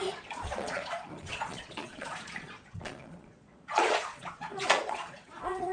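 Bathwater sloshing and splashing in a corner tub as children move and duck under the surface, with two louder splashes about three and a half and four and a half seconds in.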